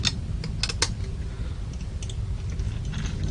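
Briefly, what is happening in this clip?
Small screws and nuts being tightened into a quadcopter frame with a hex driver and a nut driver: scattered light clicks and ticks of the tools and small metal hardware, over a steady low room hum.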